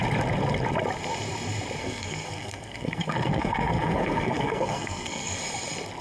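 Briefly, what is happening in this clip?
Scuba diver breathing through a regulator underwater.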